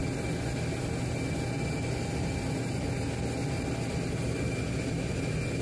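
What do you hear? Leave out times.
Steady jet-aircraft noise: an even rumble with several high whining tones held over it, at a constant loud level.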